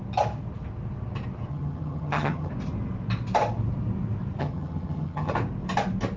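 Irregular light clicks and knocks of kitchen items being handled and set down on a counter, a dozen or so over several seconds, over a steady low hum.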